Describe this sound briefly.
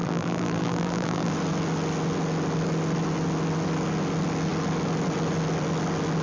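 Powered parachute engine and propeller running steadily in cruise flight, a loud, unchanging drone with a rushing hiss over it.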